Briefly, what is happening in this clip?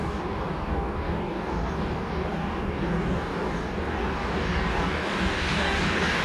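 Boeing 757 freighter's jet engines running as it rolls along the runway, a steady rushing noise with a low hum.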